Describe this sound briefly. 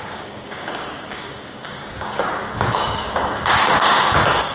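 Table tennis rallies: the ball clicking off bats and table in quick strokes with short high pings, in several runs separated by short pauses.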